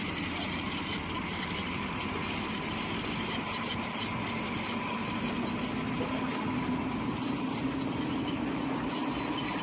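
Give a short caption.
Heavy diesel engines of a crawler bulldozer and a truck running steadily under load while the dozer tows the loaded truck.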